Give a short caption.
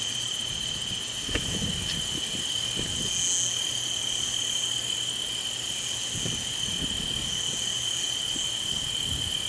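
Crickets trilling in one unbroken high tone, with a higher insect call swelling now and then above it. A few faint low rumbles come and go underneath.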